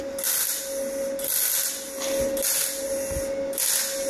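Bodywork MIG welder tacking a steel repair panel: crackling, hissing bursts of arc about a second long, four in a row with short breaks between, over a steady hum.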